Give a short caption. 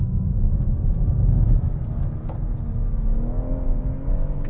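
BMW M140i's turbocharged straight-six pulling hard in first gear, heard from inside the cabin.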